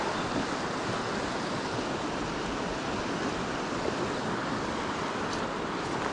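Steady rushing of a river's riffles flowing over rocks.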